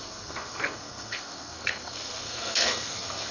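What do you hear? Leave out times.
Hot oil sizzling steadily in a karahi as onion pakoras deep-fry, with many sharp, irregular clinks and scrapes of a metal spatula against the pan as the half-fried pakoras are lifted out.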